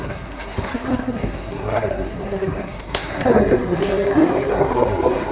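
Indistinct voices of people talking among themselves, with a single sharp click about three seconds in.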